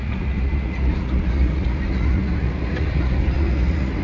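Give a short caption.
Car cabin noise while driving: a steady low rumble of engine and road.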